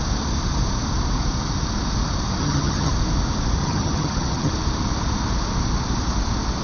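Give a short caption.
Steady low rumble of distant city road traffic, with no single vehicle standing out, and a faint steady high-pitched ringing on top.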